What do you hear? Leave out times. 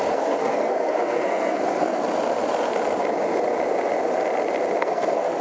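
Skateboard wheels rolling steadily over an asphalt street, a loud constant rumble.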